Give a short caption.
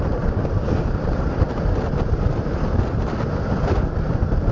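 Wind buffeting the microphone over steady engine and road noise from a Suzuki Gixxer motorcycle being ridden.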